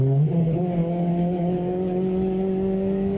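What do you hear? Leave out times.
Renault Clio Cup race car's four-cylinder engine at high revs, heard from inside the cockpit, with small steps in pitch at the gear changes.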